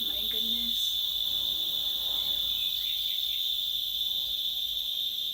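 Steady, high-pitched insect chorus, one continuous shrill band with no break.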